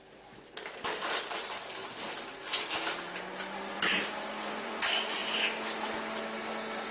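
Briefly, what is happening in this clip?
A switch clicks on a Vaihinger Sanomat Euro Favorit whipped-cream machine.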